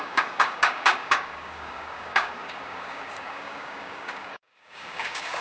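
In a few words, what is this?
hammer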